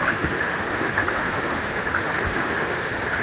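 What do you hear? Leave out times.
Steady rain falling, with many separate drops ticking on close surfaces.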